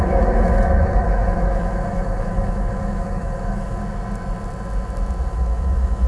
study of abandoned railway bridge over the highway. contact microphones on the rails and electromagnetic antenna Priezor for the electro field